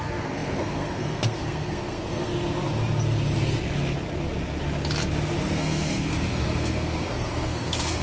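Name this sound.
rumble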